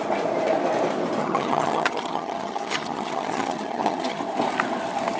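Bicycle rolling over a paved path: a steady tyre rumble with scattered rattling clicks.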